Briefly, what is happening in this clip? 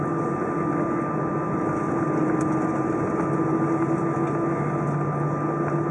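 Cabin noise of an Airbus A320 taxiing, heard inside the cabin: a steady engine hum whose tones drift slowly in pitch, over a steady high whine and a general rushing noise.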